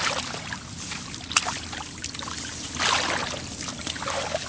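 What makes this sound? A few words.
water splashing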